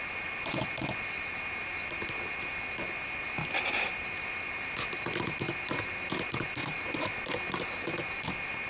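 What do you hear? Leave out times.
Typing on a computer keyboard with very long fingernails.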